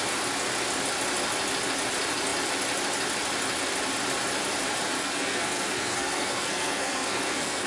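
Home-built Rudy Kouhoupt Radial 5 five-cylinder model radial engine running steadily on compressed CO2, a dense even hiss of exhaust with a faint hum under it.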